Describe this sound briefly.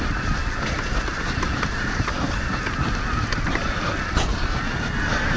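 An electric mountain bike being ridden over a rough trail: wind buffeting on the helmet camera's microphone, tyre and frame rattle with many small knocks over the ground, and a faint motor whine that wavers in pitch.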